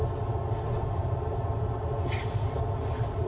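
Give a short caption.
A steady low machine hum with scattered light clicks and taps of tools and parts handled on a workbench.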